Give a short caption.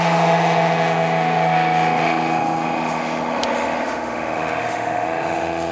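Engine and propeller of a giant 45%-scale Decathlon RC airplane running steadily in flight.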